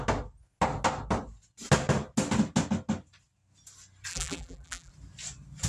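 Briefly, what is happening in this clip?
Hammer blows and knocks on wooden wall framing and paneling during demolition, many hits in quick runs with short pauses between.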